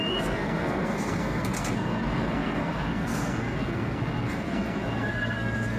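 Subway station din: a loud, steady rumble of train noise, with a thin high squeal through the middle and a lower one near the end.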